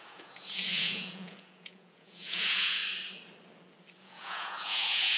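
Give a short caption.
Hissing whooshes from a fight scene's soundtrack.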